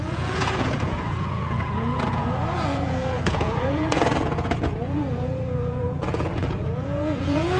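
Drift car's engine revving up and down hard while its rear tyres screech through a sustained slide, with a few sharp cracks about halfway through.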